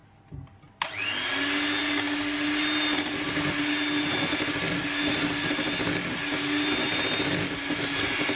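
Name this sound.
hand mixer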